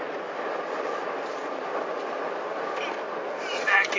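Steady road and engine noise inside the cabin of a moving car: an even rushing noise with no distinct events.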